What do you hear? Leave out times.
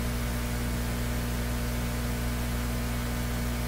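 Steady low electrical mains hum with a faint hiss behind it.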